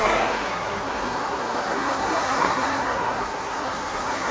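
Street traffic: cars passing on a city road, their tyre and engine noise swelling near the start and again a couple of seconds in.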